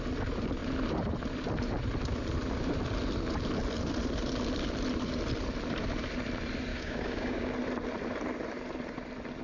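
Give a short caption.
Wind rushing over the microphone with rolling tyre rumble from a bike moving along a trail.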